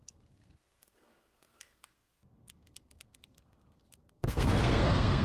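A few faint clicks, then a sudden loud explosion about four seconds in, going on as a heavy, sustained rumble.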